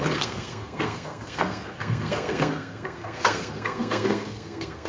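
Fingers mixing and scooping rice and curry on a steel plate, with irregular scrapes and small knocks against the metal, and eating sounds in between.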